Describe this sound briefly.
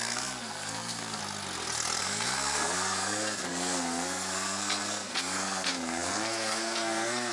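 Rock crawler pickup's engine revving hard in repeated surges, pitch rising and falling again and again as it climbs a steep rock ledge under heavy load.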